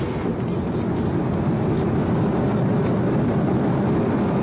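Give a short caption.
Cabin noise of an Airbus A330-300 on its landing roll.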